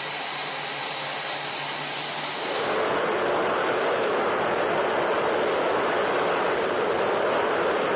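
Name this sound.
helicopter engine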